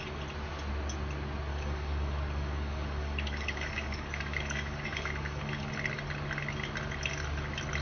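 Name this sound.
pouring water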